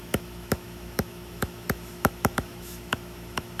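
Stylus tip tapping and clicking on a tablet's glass screen while handwriting, about a dozen sharp, irregularly spaced ticks. A faint steady electrical hum lies underneath.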